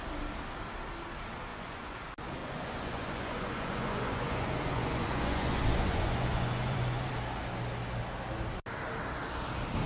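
Steady highway traffic with tyres hissing on wet pavement. A heavy truck's engine drone swells in the middle as it passes. The sound drops out for an instant twice, about two and a half seconds in and near the end.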